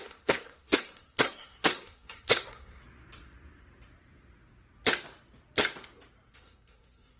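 Carbon8 M45 CQP CO2 gas-blowback airsoft pistol (1911-type) firing seven shots in quick succession, about two and a half a second. After a pause of two and a half seconds it fires two more, followed by a few faint clicks.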